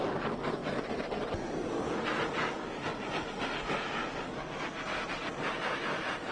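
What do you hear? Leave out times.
Handheld butane gas torch burning with a steady loud roar as its flame is played over a hanging lamb carcass.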